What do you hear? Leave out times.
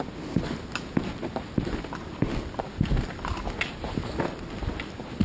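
Footsteps walking on a dirt forest trail.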